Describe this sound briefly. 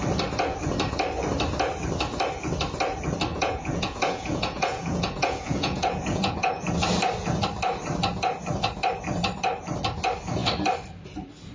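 Terminal crimping machine for 1.27 mm pitch FFC flat cable at work.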